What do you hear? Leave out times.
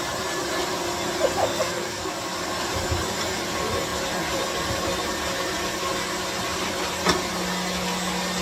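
Electric stand mixer running a rotating-drum shredder attachment as zucchini is pushed through it: a steady motor hum with a few small knocks.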